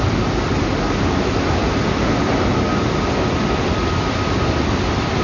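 Steady rumble of New York City subway trains echoing through an underground station, with a faint high squeal that comes and goes.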